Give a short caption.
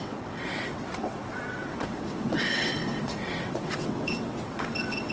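A person breathing hard during a core exercise.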